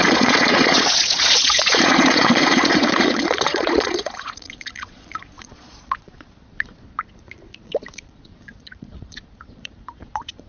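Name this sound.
water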